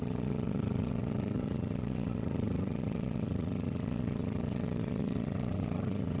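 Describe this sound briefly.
Small inboard engine of a motorized outrigger boat (bangka) running steadily at cruising speed, a loud, even drone.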